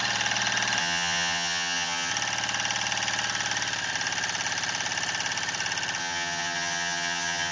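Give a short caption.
Acme single-cylinder diesel engine on a 6000-watt generator running steadily, its pitch shifting in small steps a few times. The engine runs smoothly, its stuck injector nozzle now fixed.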